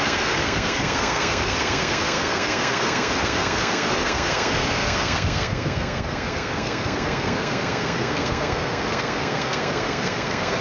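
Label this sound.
flowing water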